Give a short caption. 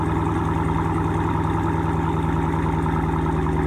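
2017 Jeep Grand Cherokee SRT's 6.4-litre HEMI V8 idling steadily and loudly through a straight-piped exhaust.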